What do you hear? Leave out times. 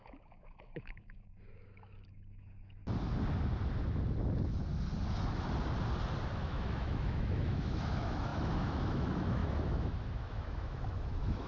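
Sea water sloshing and splashing around the camera as it dips in and out of the water.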